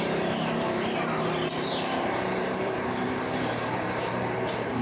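Two sharp clicks of metal chopsticks and a spoon against a foil takeaway tray during a meal, about two seconds in, over a steady low background hum.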